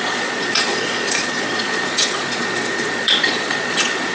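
Close-miked chewing of waffle with the mouth closed: a few soft, wet mouth clicks and smacks, roughly a second apart, over a faint steady high-pitched whine.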